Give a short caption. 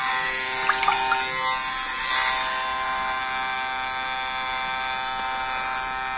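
Small DC motor in a homemade aerosol-can jet ski model running steadily at an even pitch.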